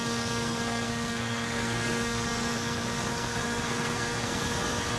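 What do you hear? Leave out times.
Electric brushless motor (NTM 2836 1200 kV) driving a 10x5 APC propeller on a flying wing in flight: a steady, loud drone heard from on board.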